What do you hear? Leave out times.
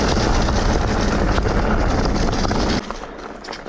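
Mountain bike riding down a rough trail: a steady rush of wind on the microphone with tyre rumble and a few sharp knocks from the bike over the ground.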